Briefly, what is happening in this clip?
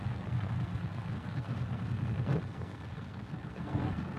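A fishing boat's engine running steadily at low throttle, holding the boat in place against the river current while a net is hauled in, over a steady hiss.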